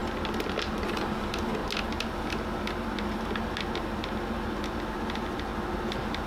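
Small, irregular plastic clicks and taps as the joints and hands of a Dragon Stars Broly action figure are handled and posed, over a steady background hum.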